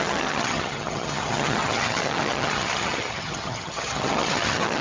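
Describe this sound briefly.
Surf and wind.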